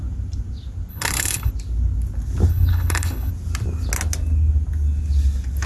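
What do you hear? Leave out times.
Irregular clicks and taps of a hand tool turning the T30 Torx screws that hold a steering-wheel airbag module.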